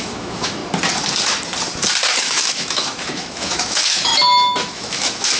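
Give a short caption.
Cardboard shipping box being opened: packing tape slit with a small tool and the stiff flaps pulled back, in a run of short scraping and rustling noises.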